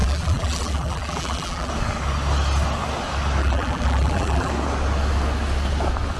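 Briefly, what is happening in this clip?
Road traffic.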